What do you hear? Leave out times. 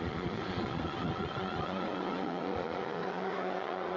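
Electric multiple-unit trains running through a station: wheels clicking over rail joints and points early on, a continuous rumble of wheels on rail with thin wheel squeal on the curved track, and a steady electric motor whine.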